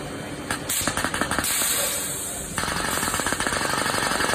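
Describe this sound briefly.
SMC pneumatic pressure booster cycling, a rapid mechanical rattling chatter of its pistons and valve.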